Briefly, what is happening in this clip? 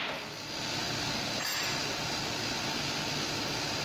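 Steel injection-mold plates clanking.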